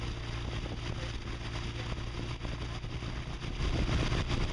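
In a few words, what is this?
boat engine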